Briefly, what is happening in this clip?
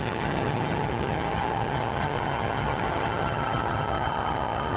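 Dense, loud rushing roar like heavy traffic.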